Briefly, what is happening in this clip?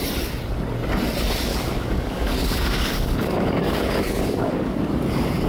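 Wind buffeting the microphone in repeated gusts over the rush of water and waves around a boat on open water, with a steady low rumble underneath.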